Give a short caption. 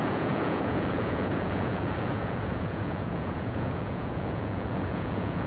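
Whitewater of a boulder-strewn mountain river pouring over a rocky drop: a steady, dense rushing noise.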